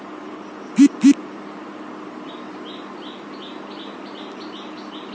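Two short, loud knocks about a quarter second apart, over a steady low hum and a series of faint high chirps repeating a few times a second.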